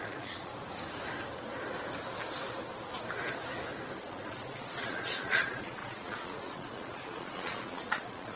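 Steady, high-pitched chorus of insects such as crickets, with a faint click about five seconds in.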